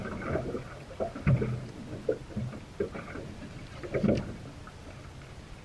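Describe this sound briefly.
Water slapping against the hull of a small drifting fishing boat in irregular bursts.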